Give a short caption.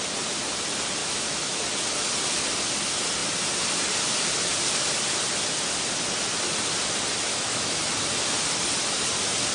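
Steady rain falling, an even hiss that holds at one level.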